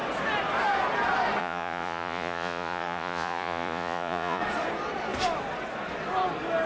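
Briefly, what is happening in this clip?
Large arena crowd shouting and calling out, many voices overlapping.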